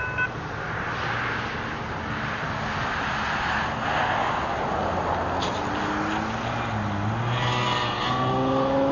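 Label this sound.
crossing bell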